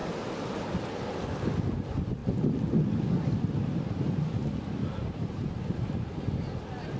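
Wind buffeting the microphone, in gusts that are strongest about one and a half to four and a half seconds in, over a steady wash of surf and shallow river water flowing into the sea.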